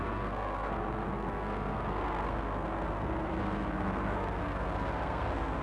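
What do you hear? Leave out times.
Steady motorway traffic noise from cars and heavy lorries, including a heavy-haulage tractor unit pulling a low-loader, with a steady low hum underneath.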